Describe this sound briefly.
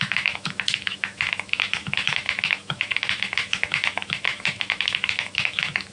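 Continuous fast typing on a Zoom75 mechanical keyboard with stock factory-lubed BSUN Taro N Sweet Potato linear switches on heavy springs, a polycarbonate plate and MW Calico keycaps. It is a dense run of keystrokes.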